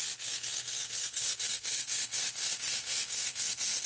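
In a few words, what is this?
model steam engine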